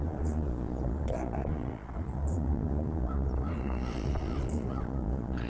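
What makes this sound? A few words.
bird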